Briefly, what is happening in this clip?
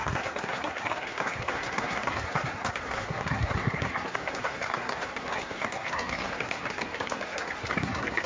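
Audience applauding: a dense, continuous patter of many hands clapping that holds steady throughout.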